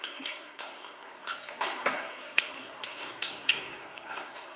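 Eating utensils clinking and tapping against bowls and dishes during a meal: a dozen or so short, scattered clinks at irregular intervals.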